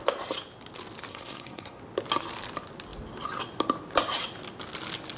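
A metal spoon scraping and knocking against the inside of a stainless steel pot as it scoops out thick chicken mousse. The scrapes come irregularly, with the loudest knock about four seconds in.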